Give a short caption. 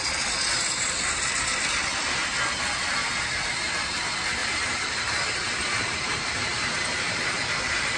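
Battery-powered TrackMaster toy engine's small electric motor and plastic gearbox whirring steadily as it runs along plastic track pulling a rake of coaches.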